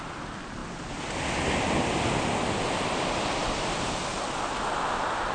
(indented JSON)
{
  "title": "Taitung City, Taiwan - Sound of the waves",
  "date": "2014-09-04 16:11:00",
  "description": "At the seaside, Sound of the waves, Very hot weather\nZoom H6 XY",
  "latitude": "22.70",
  "longitude": "121.09",
  "altitude": "2",
  "timezone": "Asia/Taipei"
}